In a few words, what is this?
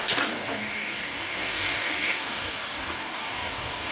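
rubble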